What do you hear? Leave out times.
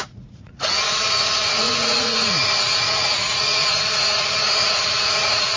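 Cordless drill spinning a wire wheel brush against brick pavers, scrubbing stains off the bricks.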